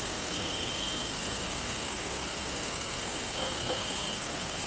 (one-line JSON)
{"title": "Chazotte, Arlebosc, France - Arlebosc - Ambiance estivale nocturne", "date": "2009-07-24 21:50:00", "description": "Arlebosc - Ardèche\nAmbiance estivale nocturne", "latitude": "45.04", "longitude": "4.66", "altitude": "413", "timezone": "Europe/Paris"}